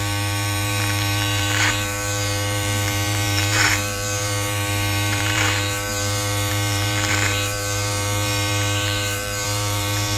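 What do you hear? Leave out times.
A few sharp plastic clicks as a number three guard is snapped onto a battery body-hair trimmer.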